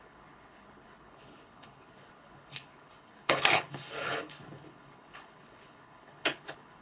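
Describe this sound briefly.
Dressmaking shears snipping fabric.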